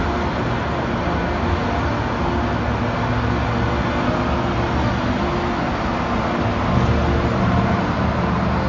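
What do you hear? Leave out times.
Steady road traffic noise: a continuous wash of cars and buses passing on the streets below.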